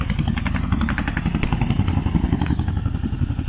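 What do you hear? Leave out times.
Inside an MH-47G Chinook's cabin: a loud, steady engine and transmission drone with high whining tones.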